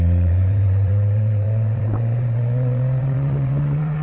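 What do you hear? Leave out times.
Big single-turbo BMW N55 straight-six in a full-throttle pull: the engine note climbs steadily through the revs.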